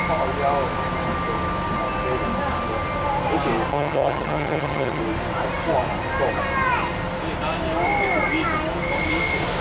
Qiaotou - Inside the MRT
from Qiaotou Station to Cingpu Station, Mother and child, Sony ECM-MS907, Sony Hi-MD MZ-RH1